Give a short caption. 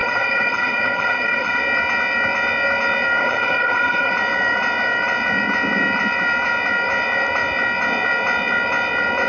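Railroad crossing warning bell ringing rapidly and steadily while the gates are down and the lights flash, a crossing that the uploader says is malfunctioning and keeps activating even after the trains have gone by.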